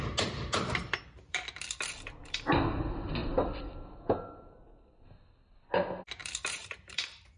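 Metal hand tools clinking and knocking in a quick run of sharp clicks, then a short quieter gap, then another cluster of clicks about six seconds in.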